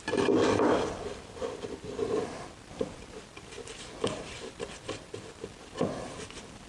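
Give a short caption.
Thin wooden strips being handled, tapped and rubbed against one another on a workbench while glue is brushed onto them for a cutting-board glue-up.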